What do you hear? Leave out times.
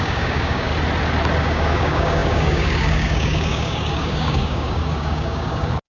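Steady traffic rumble from vehicles on the elevated road overhead, with a low engine hum.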